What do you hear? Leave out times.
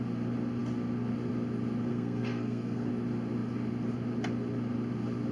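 Steady low room hum.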